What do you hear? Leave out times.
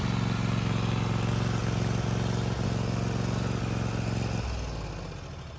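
Toro zero-turn riding mower's engine running steadily.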